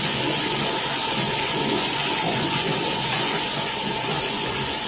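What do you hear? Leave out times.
Water running steadily.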